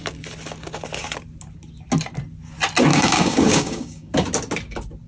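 Paper banknotes rustling and crinkling as a fan of dollar bills is handled and sorted, with small crisp snaps at first and a louder burst of rustling about two and a half seconds in.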